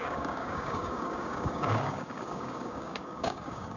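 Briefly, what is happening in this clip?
Skateboard wheels rolling over rough asphalt, a loud steady roar broken by a few sharp clacks from the board.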